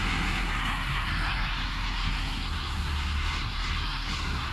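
Tractor diesel engine running steadily at low revs; the low engine note shifts about three seconds in.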